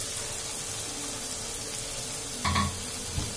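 Thick onion-tomato masala sizzling softly in a kadhai, with a short clink about two and a half seconds in.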